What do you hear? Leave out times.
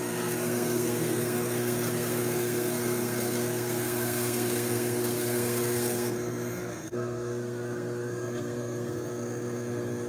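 Cue lathe running while a cutter works the maple cue handle, cutting a tenon. A steady motor hum runs under a higher whine that dips and recovers several times as the cut loads it, with a cutting hiss that comes and goes.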